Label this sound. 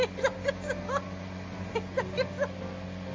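laughter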